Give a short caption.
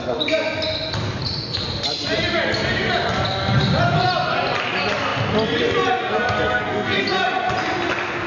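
A basketball bouncing on a hardwood gym floor during play, repeated dribbles, over a constant babble of voices in a large hall.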